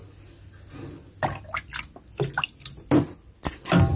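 Steel ladle stirring thin, watery ragi dosa batter in a steel vessel: a run of short wet slops and clinks at uneven intervals, the loudest about three seconds in. The batter has just been thinned with water to a runny, neer-dosa-like consistency.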